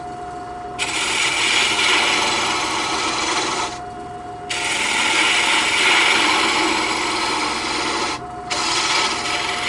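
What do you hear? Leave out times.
A few light clicks.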